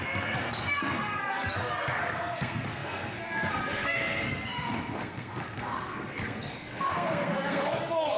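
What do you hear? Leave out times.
A basketball bouncing on a hardwood gym floor during play, with many sharp bounces. Indistinct voices and shouts from players and onlookers echo in the large gym.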